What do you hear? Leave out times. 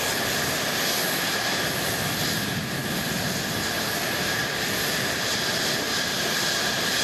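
F-16 fighter jets' turbofan engines running at taxi power: a steady high whine over a constant rush of jet noise.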